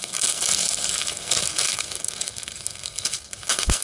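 Dry leaves and twigs rustling and crackling as they are pushed aside close to the phone's microphone, with a few sharp clicks shortly before the end.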